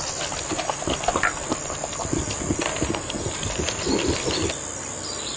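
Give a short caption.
Noisy background ambience with a steady hiss and many small, irregular clicks and knocks.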